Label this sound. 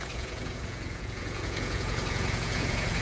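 diesel engine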